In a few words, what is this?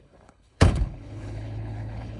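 truck door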